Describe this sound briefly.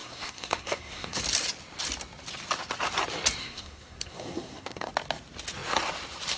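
Crinkling and rustling from hands in disposable plastic gloves handling a paper towel, with small scrapes, in irregular bursts separated by short pauses.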